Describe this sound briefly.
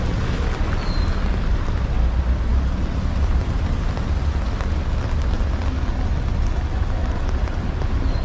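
Heavy rain falling steadily on a city street, mixed with the low rumble of passing traffic.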